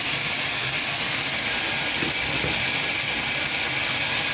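Steady running-machinery noise, a low hum under an even hiss, with two faint clicks a little past the middle.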